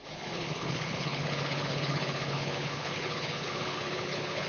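Portable electric sewing machine running at a steady speed, its motor humming under a fast, even stitching rhythm; it starts just after the beginning.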